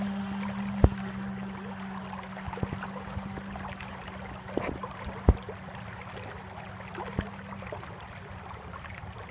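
Creek water flowing and trickling, with the faint steady hum of the FT012 RC boat's electric motor fading into the distance and dropping out about eight seconds in. Two sharp clicks, about a second in and again about five seconds later.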